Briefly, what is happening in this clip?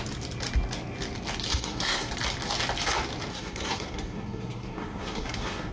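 Baseball card pack wrappers crinkling and tearing as they are ripped open, and cards clicking and sliding against each other as a stack is handled. It comes in several bursts of crackle.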